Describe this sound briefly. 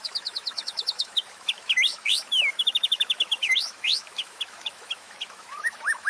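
White-rumped shama singing in varied phrases of chirps, whistles and fast high trills.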